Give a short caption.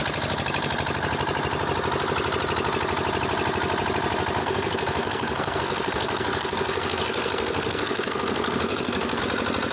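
Small stationary engine running steadily with a fast, even knock, driving the belts and pulleys of a soil-test boring rig.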